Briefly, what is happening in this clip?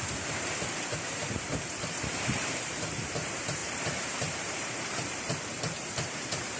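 Heavy tropical-storm rain and gusting wind, a steady loud hiss with low gusty rumbles.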